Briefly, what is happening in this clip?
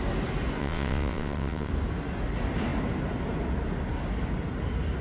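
R68 subway train pulling out of the terminal station. Its traction motors whine, rising steadily in pitch as it picks up speed, over the rumble of wheels on the rails.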